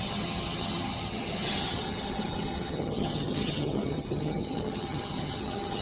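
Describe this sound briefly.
CNC vertical milling machine cutting grooves in a white plastic sheet.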